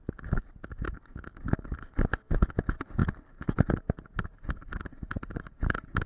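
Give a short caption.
Knocks, rattles and scrapes of a harness-mounted action camera jostled on a running, playing dog, with brush scraping past.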